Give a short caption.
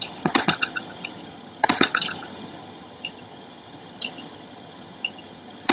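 Computer mouse buttons clicking: a few sharp clicks, several in quick pairs, with near silence between.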